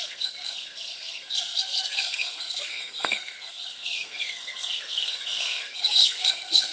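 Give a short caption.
A chorus of many small birds chirping and calling together, thick and continuous, the short high calls overlapping throughout.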